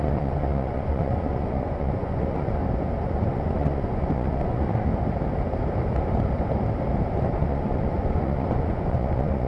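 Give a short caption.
Cessna 172's piston engine and propeller droning steadily in flight, heard from inside the cabin, mixed with wind noise.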